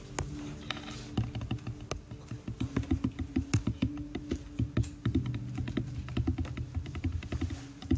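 Typing on a computer keyboard: a run of quick, irregular key clicks, thickest through the middle, likely someone looking up a Bible verse.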